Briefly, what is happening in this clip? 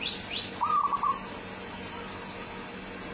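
Zebra dove (perkutut) cooing.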